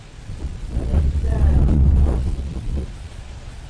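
Wind buffeting the microphone: a low rumble that swells to its loudest about two seconds in and then dies back, with a faint voice under it.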